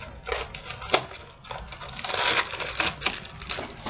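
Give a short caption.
Plastic packaging crinkling and crackling as hands work a small vinyl figure out of its bag, with many sharp crackles.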